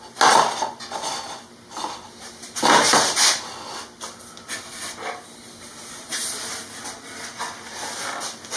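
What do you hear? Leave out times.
Irregular knocks and clatter of a wooden box being lifted, shifted and set down on a workbench.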